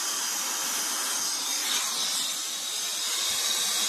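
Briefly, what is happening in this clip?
Brazing torch flame hissing steadily as it heats the brazed copper refrigerant line on a compressor stub to unsweat the joint.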